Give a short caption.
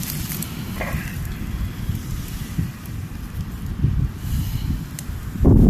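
Wind buffeting the microphone: a steady low rumble.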